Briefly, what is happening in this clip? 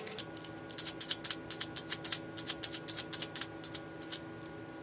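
Vegetable peeler scraping the skin off raw sweet potatoes in quick repeated strokes; the potatoes are very firm and hard to peel.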